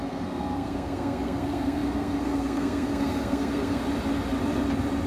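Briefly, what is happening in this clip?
JCB tracked excavator's diesel engine running under load as the machine digs and swings, with a steady droning hum over a rumbling clatter.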